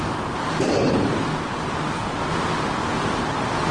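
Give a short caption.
Air bike's fan whooshing steadily as it is pedalled, with a few knocks and clinks.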